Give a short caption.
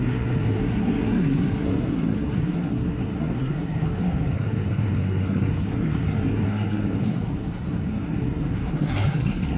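Isuzu Erga Mio city bus (PDG-LR234J2) with its four-cylinder turbodiesel idling.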